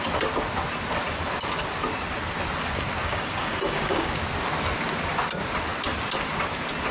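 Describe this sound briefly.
Light rain pattering on a roof as a steady hiss, with scattered sharp metallic clicks and clinks of a wrench and parts at a Jeep's rear axle end and brake backing plate.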